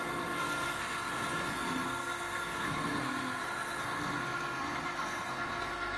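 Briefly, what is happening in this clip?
Metal lathe running at 210 RPM while a parting tool is fed by hand into a knurled bar to part it off: a steady machine whine with several tones over the noise of the cut.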